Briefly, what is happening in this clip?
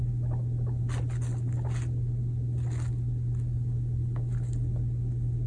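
Guinea pig pattering and rustling about its pen: a run of small light ticks.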